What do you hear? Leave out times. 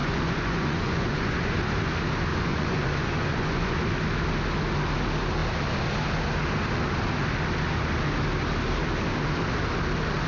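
Cessna 150's four-cylinder Continental O-200 engine and propeller running steadily in cruise flight, with a constant rush of airflow, heard from a camera mounted outside under the wing.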